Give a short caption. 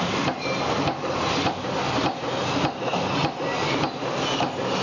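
CNC turret punch press punching rows of holes in sheet metal.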